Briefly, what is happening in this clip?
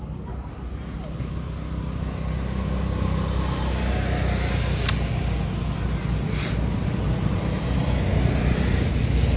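Road traffic.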